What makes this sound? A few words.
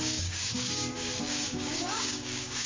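scrub brush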